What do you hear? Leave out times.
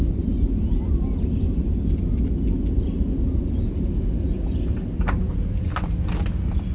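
A steady, deep rumble from the sky of unknown origin.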